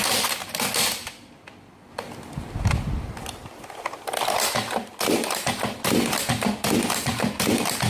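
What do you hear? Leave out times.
Nerf Zombie Strike Flipfury foam-dart blaster being primed and fired over and over.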